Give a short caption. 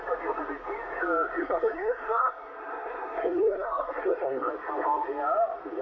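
Voices received on a Yaesu FT-450 transceiver on the 27 MHz CB band in upper sideband: continuous single-sideband radio speech, thin and cut off below and above the voice range.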